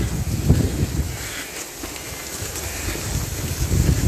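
Wind buffeting the microphone: an uneven low rumble that eases off about two seconds in, then builds again.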